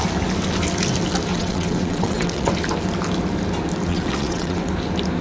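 Broth poured from a stainless steel saucepan into a bowl of greens, dripping and splashing softly, with spaghetti sliding in from the pan.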